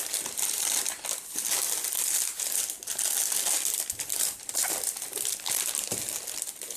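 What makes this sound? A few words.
plastic bag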